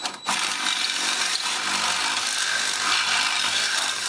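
Cordless drill with a 12 mm bit boring through the sheet-metal dust shield behind a rear brake disc, enlarging a hole so a longer wheel stud can pass. It starts with a few short stop-start bursts, then runs steadily.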